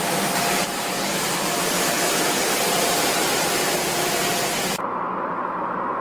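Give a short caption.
Pattenden Falcon cider apple harvester running at work.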